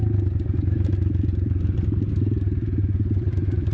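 Apollo RFZ 125cc pit bike's single-cylinder four-stroke engine running steadily under way, with rapid clatter and knocks as the bike jolts over loose rocks.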